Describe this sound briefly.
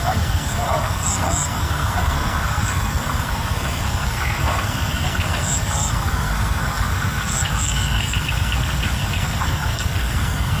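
Countryside ambience: insects trilling.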